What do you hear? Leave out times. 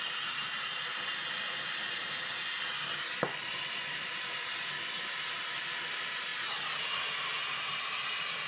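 Oxy-fuel brazing torch flame hissing steadily while a joint on a refrigerator compressor is silver-brazed.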